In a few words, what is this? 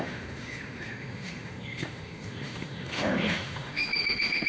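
bird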